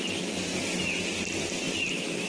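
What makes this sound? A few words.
birds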